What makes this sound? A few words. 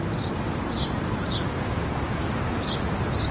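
traffic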